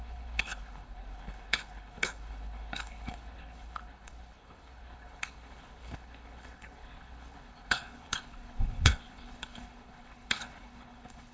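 A metal fork and spoon clinking against a plate during eating: about a dozen sharp, irregular clicks, with a couple of soft low thumps.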